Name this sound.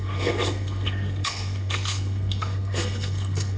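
chopsticks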